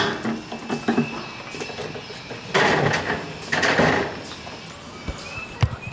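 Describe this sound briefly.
Wooden rabbit hutch being shut and handled.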